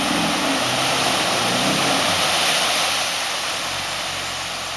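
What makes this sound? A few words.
4x4 engine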